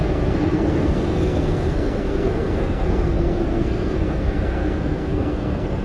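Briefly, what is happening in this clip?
Paris Métro MF77 train pulling into the station on its steel wheels, a steady loud rumble as it runs in along the platform and slows to a stop.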